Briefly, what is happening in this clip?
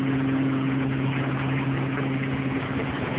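Tohatsu outboard motor running steadily with an even hum.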